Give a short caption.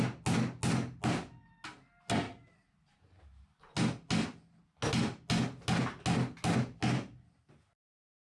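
Claw hammer driving nails into the box joints of a wooden beehive deep super.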